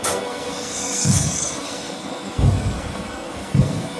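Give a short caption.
Fully automatic hydraulic fly ash brick press and pallet stacker working.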